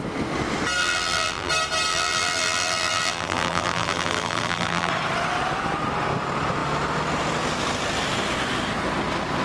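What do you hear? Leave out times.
A line of farm tractors driving past with engines running and tyres on tarmac, while horns sound in long blasts.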